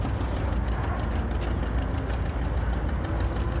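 A steady low rumble with a faint hum, like a motor running, unchanging throughout.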